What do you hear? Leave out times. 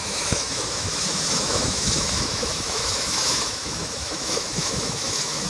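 Wind buffeting the microphone over a steady hiss of water rushing past the hull of a trimaran sailing fast in a fresh breeze.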